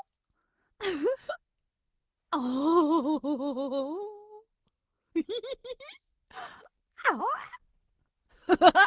AS069238 awe
voice of user AS069238
amazement, astonishment, awe, voice, woman, wonderment, wordless